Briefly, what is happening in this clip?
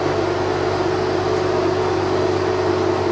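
Metro train running along the track, heard from inside at the front: a steady rumble with a constant hum that does not change pitch.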